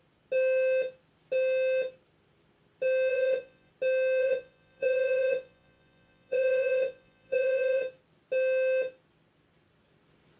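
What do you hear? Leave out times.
Fire alarm sounding a low-frequency Temporal-3 evacuation tone.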